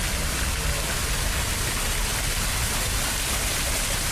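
Fountain water spilling from the sculpture's bowl and splashing steadily into the pool below, a continuous hiss.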